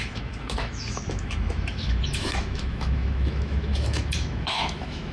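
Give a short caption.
Close-miked eating of a spicy dish: irregular crisp crunches and sharp clicks as the food is bitten and chewed, over a low steady hum.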